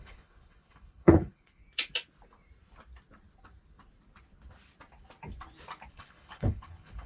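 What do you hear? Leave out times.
Scattered light clinks and knocks of a lidded clay pot and metal utensils being handled on a wooden table as food is dished out.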